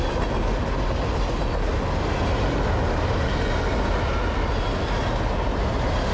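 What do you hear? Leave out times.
Empty trash-container freight cars rolling past at close range: a steady, loud rumble and rattle of steel wheels on rail, with a faint steady ringing tone over it.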